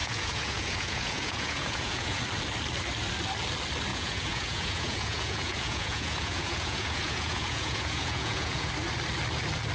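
Many jets of a floor-level dry-deck fountain spraying up through the grates and splashing down onto the wet paving: a steady hiss of falling water.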